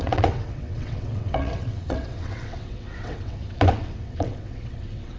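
Wooden spoon stirring and scraping bow-tie pasta with eggplant around a frying pan over a low sizzle, with about half a dozen short scrapes and knocks against the pan, the loudest about three and a half seconds in.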